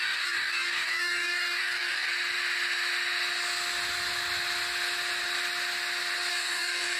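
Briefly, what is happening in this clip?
Homemade electric ducted fan, a 12-turn brushed RC-car motor from a Traxxas Bandit spinning computer-fan blades in a tube, running steadily with a loud rushing hiss over a steady hum.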